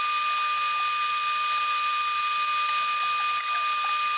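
A steady faint hiss with a thin, high, constant whine, and one faint click about three and a half seconds in.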